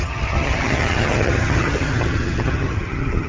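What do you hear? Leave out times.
A motor vehicle passing close by in street traffic.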